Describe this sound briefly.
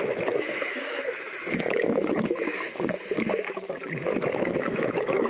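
Scuba diver breathing through a regulator underwater.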